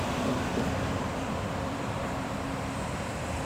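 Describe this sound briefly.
Steady roar of a twin-engine jet airliner's engines during takeoff and climb-out, with a steady low hum underneath.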